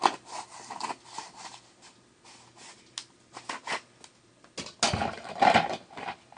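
Small scrapes and taps of a spoon against a jar of ground ginger, scattered and light, then louder knocks and clatter from about four and a half seconds in as the jar is handled and set down on the table.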